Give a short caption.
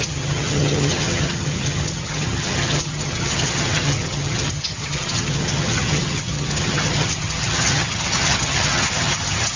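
Heavy rain with thunder rumbling, a thunderstorm recording.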